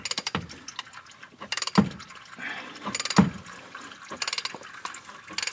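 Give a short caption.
A ratchet clicking in short runs while a 36 mm socket works the oil filter cap loose.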